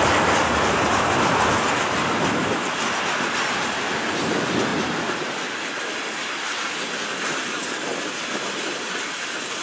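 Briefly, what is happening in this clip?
Freight train's tank cars and covered hopper cars rolling past, steel wheels clacking over the rail joints over a steady rumble and hiss.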